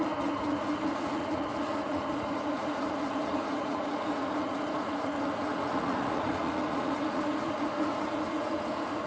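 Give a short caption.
Sur-Ron X electric dirt bike under way: a whine from its motor, drivetrain and knobby tyres over tyre and wind noise.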